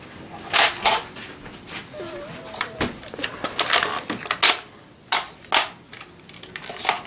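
Sharp plastic clicks and clacks at irregular intervals, about ten in all, from a Nerf Spectre blaster being shot and handled.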